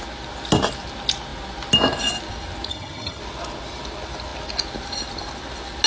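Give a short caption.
Cutlery and glassware clinking while eating: four sharp clinks spaced unevenly.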